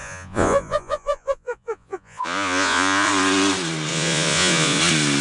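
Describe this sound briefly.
Dirt bike engine revving hard, its pitch rising and falling as it is throttled through a sliding turn.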